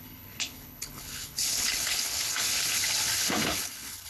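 Hot oil in a clay pot, with a steel spoon clicking against the pot a few times. About one and a half seconds in, a loud sizzle starts as a new ingredient hits the oil and carries on while it is stirred, with a short scrape of the spoon near the end.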